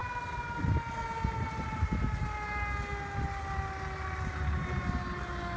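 Fire engine siren slowly winding down: one long tone whose pitch falls steadily, over low rumbling noise.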